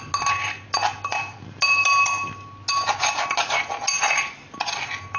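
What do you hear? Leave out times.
A metal spoon knocking and scraping against a stainless-steel bowl, with repeated clinks that ring on after each tap, as red chilli and garlic paste is scraped out into the bowl.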